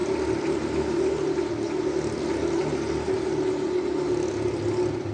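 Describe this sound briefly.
Motorcycle engine running at steady revs as the bike circles the wooden Wall of Death drum.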